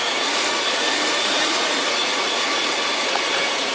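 Electric hand mixer running at a steady speed, its beaters whirring through cream cheese icing in a bowl, with a constant high motor whine.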